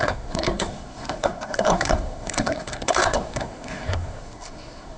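Steel door latches and carabiners being unclipped and worked by hand: a series of irregular metallic clicks and clinks, with a cluster about three seconds in.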